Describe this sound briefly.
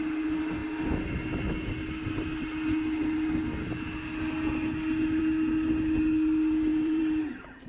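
Electric fishing reel motor whining at one steady pitch as it winds in line.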